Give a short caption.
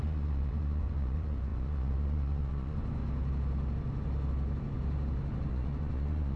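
ProStar semi truck's diesel engine running steadily under way, heard from inside the cab with road noise. Its low drone shifts in pitch now and then.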